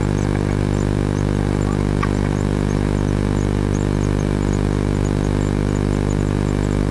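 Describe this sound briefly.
Steady electrical hum from a nest box camera's audio, unchanging throughout, with three brief soft clicks spread through it.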